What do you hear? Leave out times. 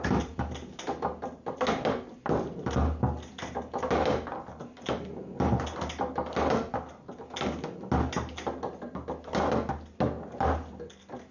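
Foosball table in play.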